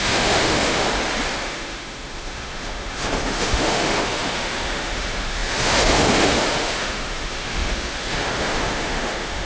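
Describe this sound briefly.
Ocean surf: waves breaking and washing up a shore.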